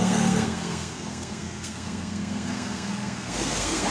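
A motor vehicle's engine running with a steady low hum that fades after about a second. Near the end the background noise changes abruptly.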